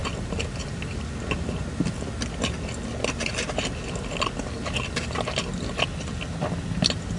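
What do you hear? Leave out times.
Close-up chewing and biting of a brisket sandwich topped with crispy onions: soft wet mouth sounds with many small irregular crunchy clicks.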